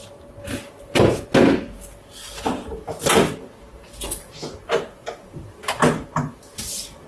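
Knocks and clacks of a stack of A3 cartridge paper being set down and squared on a risograph's metal paper-feed tray, with its side guides slid in against the sheets. The two sharpest knocks come about a second in.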